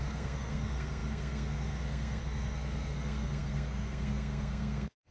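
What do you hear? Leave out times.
Heavy truck's diesel engine, its pitch rising as it pulls away, over a hiss of rain.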